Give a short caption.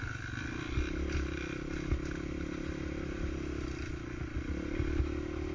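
Dirt bike engine running along a trail.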